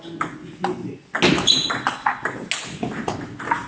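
Table tennis balls clicking off bats and the table during rallies, a string of short sharp knocks, the loudest about one and a half seconds in.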